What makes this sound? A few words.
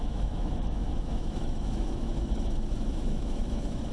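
car engine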